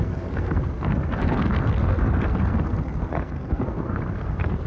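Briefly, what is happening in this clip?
Wind buffeting the microphone on a moving tour bus: a heavy low rumble that swells and eases in gusts, with the bus running underneath.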